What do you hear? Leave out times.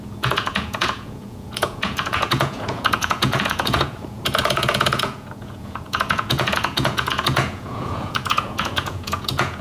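Mechanical keyboard typing.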